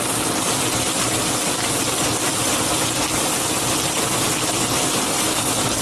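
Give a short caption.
Steady rain falling.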